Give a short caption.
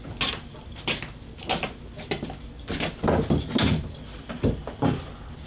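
Scattered light knocks, taps and rattles of hands feeling along metal shelving and a wooden door frame.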